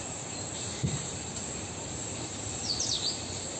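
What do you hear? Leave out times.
Outdoor insect chorus: a steady high-pitched insect drone.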